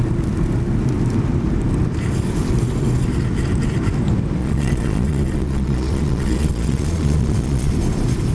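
Wind rushing over the microphone and road noise from a bicycle riding along a street: a loud, steady low rumble.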